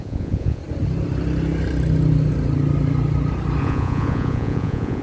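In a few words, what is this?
diesel engine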